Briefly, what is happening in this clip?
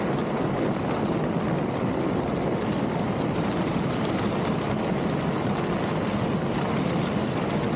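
Claas Lexion 8800 combine harvester harvesting corn, heard close to its corn header: a steady, dense noise of stalks being drawn in and snapped off over the machine's running drives, unchanging throughout.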